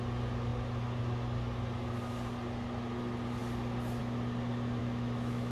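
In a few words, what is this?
mechanical hum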